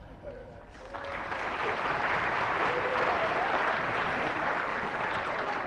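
Concert audience applauding steadily, starting about half a second in after a brief quiet at the end of the band's piece.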